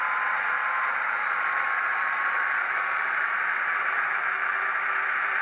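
ESU LokSound Select sound decoder in an HO-scale SD40-2W model locomotive playing its EMD diesel engine sound through the model's small speaker: a steady, even drone with no clear pitch, mostly in the middle and upper range.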